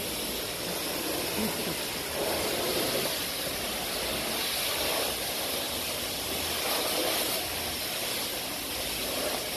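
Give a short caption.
High-pressure spray wand at a self-service car wash, jetting water onto a car's body and the wet floor with a steady hiss of spray. The noise swells and eases a little as the jet moves.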